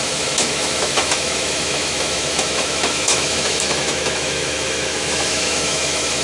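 Diesel air heater running steadily on filtered waste engine oil: an even rush of air with a low hum. A few sharp clicks stand out, the loudest about three seconds in.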